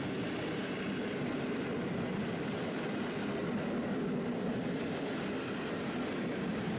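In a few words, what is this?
passenger train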